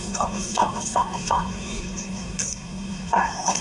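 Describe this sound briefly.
Knife cutting through the crisp baked kadayıf shreds of a set muhallebi dessert in a glass baking dish.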